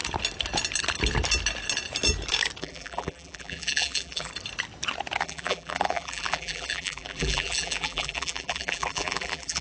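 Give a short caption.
Two dogs eating dry kibble from a plate close to a microphone: irregular crunching and chewing, with many sharp clinks of kibble and teeth against the plate.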